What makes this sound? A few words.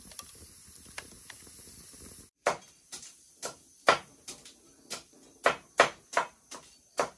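cleaver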